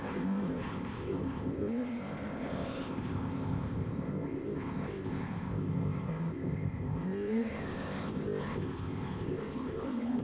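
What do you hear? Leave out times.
Snowmobile engine running under way, its pitch rising and falling again and again as the throttle is opened and eased off.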